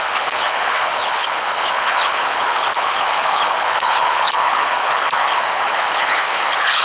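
Five sharp, irregularly spaced taps of a soccer ball being juggled, over open-field ambience with faint bird chirps. A short, louder warbling call comes near the end.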